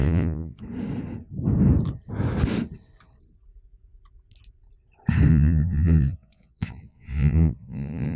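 A man's indistinct, murmured voice through a handheld microphone, in short bursts with a pause of about two seconds near the middle.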